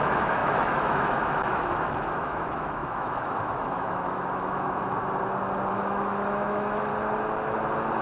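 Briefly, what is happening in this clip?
Mazda RX-8's rotary engine running hard on a race track.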